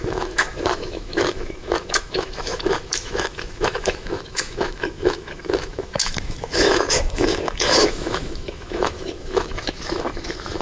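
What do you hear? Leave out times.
Crisp hand-peeled bamboo shoots being bitten and chewed, a steady run of small crunches.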